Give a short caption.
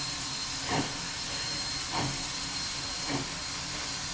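Sierra Railway #3, an 1891 Rogers 4-6-0 steam locomotive, hissing steam steadily.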